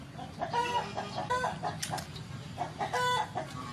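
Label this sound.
poultry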